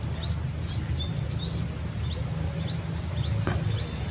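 Small birds chirping, a quick string of short falling notes several times a second, over a steady low outdoor rumble and a faint steady high insect buzz.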